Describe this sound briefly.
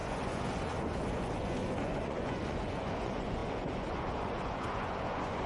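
Steady wind rush over a camera microphone mounted outside a moving pickup, mixed with the truck's tyres rolling on a rough dirt road.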